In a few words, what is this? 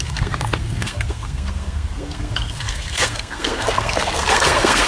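water splashing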